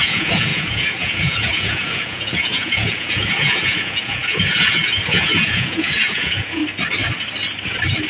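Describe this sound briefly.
Tractor engine running under way as the tractor drives along a rough dirt and gravel track, with uneven knocks from the ground.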